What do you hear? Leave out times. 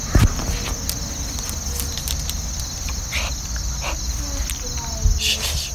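Bacon sizzling in a pan: a steady high hiss with scattered sharp pops.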